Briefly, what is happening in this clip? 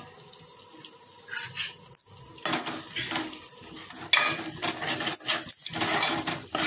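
Thick masala curry gravy with brinjal in a steel pan, making irregular wet squelching sounds in about six separate bursts.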